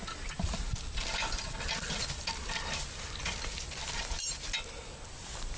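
Cast-iron bean pot, heaped with hot coals and hung on a chain, being set down on the grass: a dull thump about a second in, then scattered light clicks and crackles from the coals and chain.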